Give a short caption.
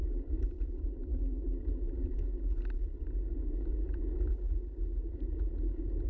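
Steady low rumble of wind buffeting the microphone and bicycle tyres rolling on a paved trail, picked up by a camera mounted on the handlebars while riding.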